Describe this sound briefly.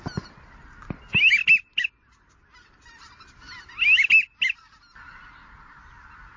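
Geese honking, a flock calling steadily.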